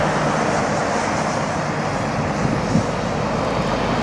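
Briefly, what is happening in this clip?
Roundabout traffic of heavy lorries and cars.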